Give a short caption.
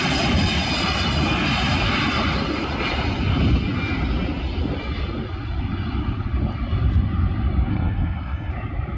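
Airbus A320-family jet's engines at takeoff power on the runway roll: a loud, steady jet roar with a high whining fan tone.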